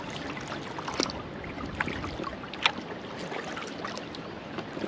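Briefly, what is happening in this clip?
Kayak paddling on lake water: the paddle blades swish and drip, with frequent short splashes and light knocks.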